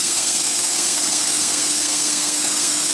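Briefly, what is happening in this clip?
PP/PE film pelletizing line with a 100 mm extruder screw and a vertical die-face cutter, running: steady industrial machine noise with a high hiss and a constant low hum.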